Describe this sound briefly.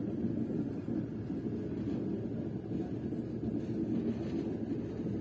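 Passenger train running steadily, a constant low rumble heard from inside the carriage by the window.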